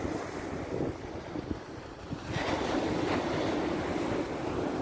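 Sea surf breaking and washing up a sand and shingle beach, with wind buffeting the microphone. A louder wave breaks about two and a half seconds in, and its hissing wash carries on to the end.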